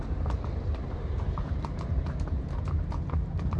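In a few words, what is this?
horse hooves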